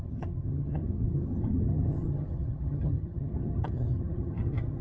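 Suzuki Jimny JB64 driving, heard from inside the cabin: a steady low engine and road rumble with irregular low thumps, the loudest about three seconds in, and a few light ticks and rattles.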